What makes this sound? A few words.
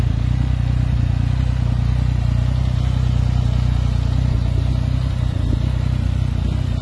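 motorcycle engine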